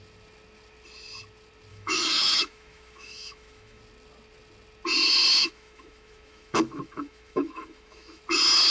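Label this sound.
barn owl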